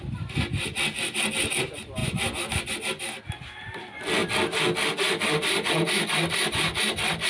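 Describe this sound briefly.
Handsaw cutting through a thin wooden strip held in a C-clamp, in fast, even back-and-forth strokes.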